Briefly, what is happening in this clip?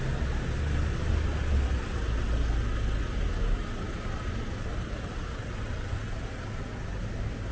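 Street traffic noise: a steady hum of road vehicles.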